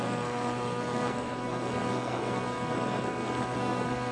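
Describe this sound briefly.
Model flying wing's motor and propeller heard from the onboard camera: a steady, loud whine with many overtones over a rush of air.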